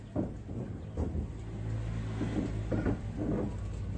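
A motor vehicle's engine running with a steady low hum that slowly grows louder, with several short knocks or clinks over it.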